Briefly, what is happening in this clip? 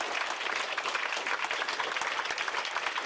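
An audience of a few dozen people applauding steadily, a dense patter of hand claps.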